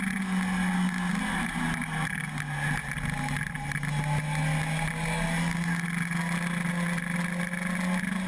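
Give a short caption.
Suzuki sport motorcycle engine running under load on a climb, heard from on the bike.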